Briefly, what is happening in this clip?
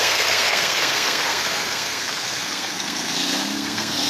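Rushing creek water churned by a side-by-side utility vehicle wading through it.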